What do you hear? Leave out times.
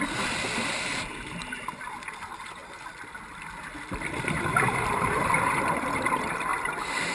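Scuba diver breathing through a regulator underwater.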